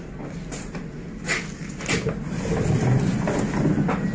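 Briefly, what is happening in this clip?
Interior noise of a passenger train coach.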